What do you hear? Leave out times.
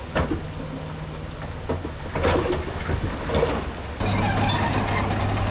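Heavy earthmoving machinery at work.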